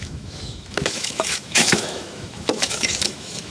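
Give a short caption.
Firewood being broken by hand: many sharp, irregular cracks and snaps of dry wood, with rustling of branches in between.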